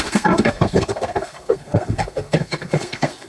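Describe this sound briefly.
Metal bar clamps being handled and tightened on a plywood cabinet frame: irregular clatter, clicks and scraping of the clamps against the wood.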